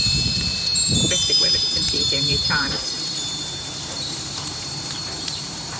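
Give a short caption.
Metal tube wind chime ringing.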